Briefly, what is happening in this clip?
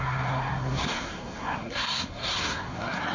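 A man smoking a cigarette.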